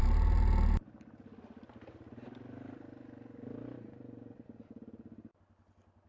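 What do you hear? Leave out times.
An ATV engine running loud and close, as picked up by a camera mounted on the machine.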